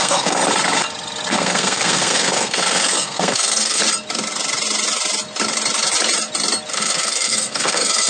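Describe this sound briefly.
A turning tool cutting red incense wood spinning on a large wood lathe: a continuous scraping hiss full of quick knocks.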